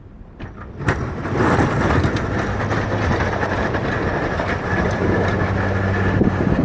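Pickup truck engine working as its stainless-steel V-plow pushes snow, the engine and the scraping of the blade coming in about half a second in and building steadily, with a thin steady whine over them.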